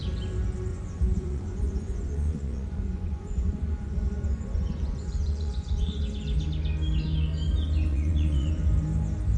Au bord du Sierroz, essais de la sono du festival Musilac sur l'esplanade du lac du Bourget, avant cinq soirées fortes en décibels.